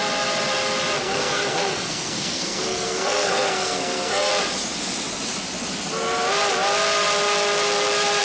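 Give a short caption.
Steam locomotive's multi-note chime whistle blowing a series of blasts: a couple of short, wavering toots.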